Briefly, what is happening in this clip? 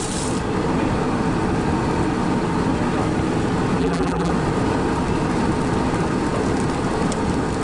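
Diced pork searing in a cast-iron frying pan over a gas burner: steady sizzling with the burner's low rumble beneath.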